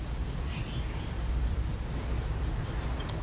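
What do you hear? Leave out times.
Stainless-steel massage scraping plate drawn over the skin of the shin and calf in short, repeated scraping strokes, over a steady low hum.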